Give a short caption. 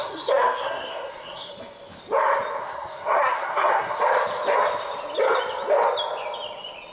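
A scent hound barking in four bouts of rapid, evenly spaced barks. Birds chirp high in the background.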